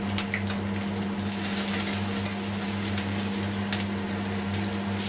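Hot oil with crackled cumin sizzling faintly in a kadhai as chopped garlic, ginger and green chillies are tipped in off a steel plate, with a few light clicks. A steady low hum runs underneath.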